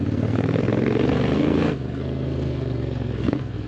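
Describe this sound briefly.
Honda X-ADV 750's parallel-twin engine through a full Akrapovic exhaust, riding along. Its pitch rises and falls with the throttle.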